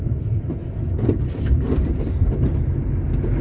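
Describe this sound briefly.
Diesel truck running at road speed, heard from inside the cab: a steady low engine and road rumble.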